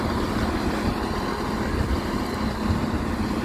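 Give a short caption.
Class 170 Turbostar diesel multiple unit standing with its underfloor diesel engines idling in a steady low drone.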